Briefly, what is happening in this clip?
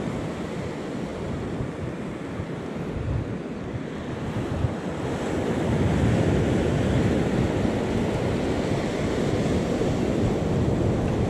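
Surf breaking and washing up a sandy beach in a steady rush, with wind on the microphone.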